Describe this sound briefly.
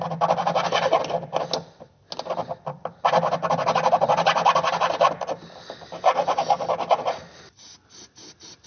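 A screwdriver scraping and rasping at thick underbody rust-proofing around a hole in the wheel-arch sheet metal. It comes in long stretches of scraping with short pauses between them.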